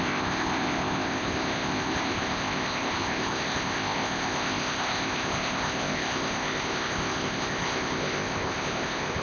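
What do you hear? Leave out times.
Fast mountain river rapids rushing over rocks, a steady loud rush of whitewater, heard in several cut-together clips.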